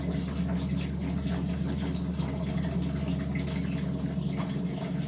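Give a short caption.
Electric fan running with a steady low hum and airy whir, with faint light clicks of small plastic and metal parts being handled.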